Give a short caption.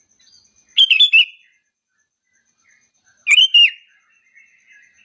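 Sooty-headed bulbul (kutilang) calling.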